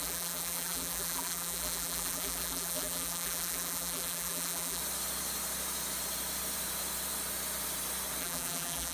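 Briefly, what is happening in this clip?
Wood-Mizer LT40Wide portable band sawmill running steadily at working speed, its engine and band blade going without a break.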